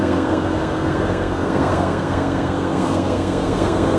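Supermoto motorcycle engine running at a steady cruise, with a constant hum under heavy wind rush on a helmet-mounted microphone.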